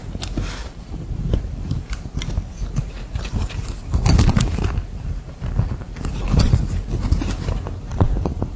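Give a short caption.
Grey plastic parts of a Warhammer 40k Necron Plasmancer miniature being handled and pressed together by hand: small sharp plastic clicks and fingers rubbing on the plastic.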